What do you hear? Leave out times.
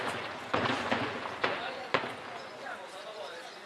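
Daytime fireworks display.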